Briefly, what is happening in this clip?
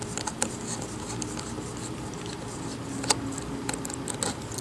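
Small screwdriver turning out a metal hinge screw from a Dell Chromebook 11 3120's plastic base, giving a few faint, scattered clicks and light scrapes of the tool tip in the screw head, over a steady low hum.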